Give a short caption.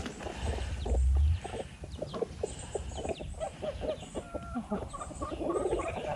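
A flock of hens clucking steadily around the microphone.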